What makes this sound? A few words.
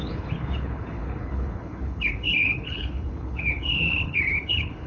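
bird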